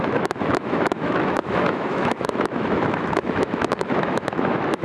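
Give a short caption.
Fireworks display in full barrage.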